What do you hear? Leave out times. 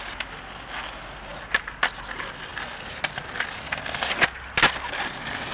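Skateboard wheels rolling on asphalt with a steady rumble. Sharp wooden clacks of the board break through it: two lighter ones early.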